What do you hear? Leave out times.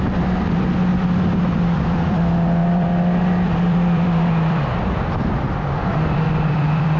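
Motorcycle engine running at a steady speed under a constant rush of road and air noise.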